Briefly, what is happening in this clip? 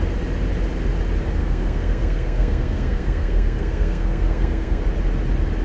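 A car driving along.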